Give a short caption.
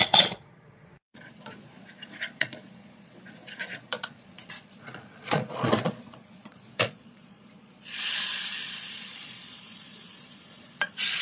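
A silicone spatula stirring and knocking against metal cooking pots.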